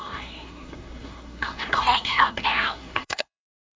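A woman whispering in two short stretches, breathy and without full voice. A brief click about three seconds in is followed by dead silence at an edit cut.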